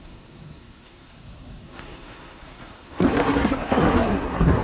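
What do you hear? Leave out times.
Thunder rolling over steady rain.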